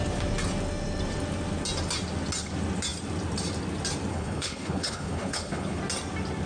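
Ginger slices sizzling in oil in a stainless steel wok while a metal spatula stirs them, clinking and scraping against the pan about twice a second through the middle of the stretch.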